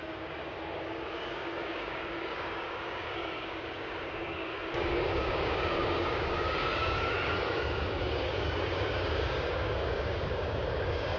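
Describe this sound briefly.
Boeing 747-400 freighter's four jet engines running as it taxis, a steady whine with slowly gliding tones.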